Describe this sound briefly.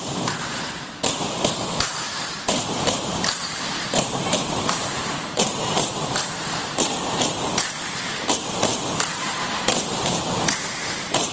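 Tinikling poles being tapped on the gym floor and clapped together by the seated pole-holders.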